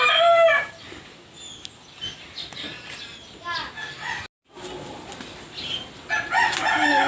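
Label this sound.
rooster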